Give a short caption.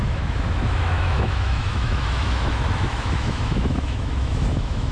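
Wind rushing over a motorcycle-mounted camera's microphone while riding on a wet road, over steady engine and tyre noise.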